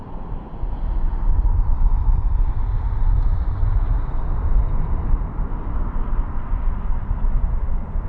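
Boeing 787-9 Dreamliner's twin turbofan engines on final approach with the landing gear down: a steady low rumble with a faint high whine, getting louder about one and a half seconds in as the jet closes in.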